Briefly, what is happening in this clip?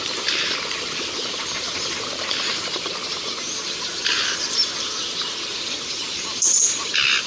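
Pond at night with frogs croaking in short scattered calls and a few high chirps over them.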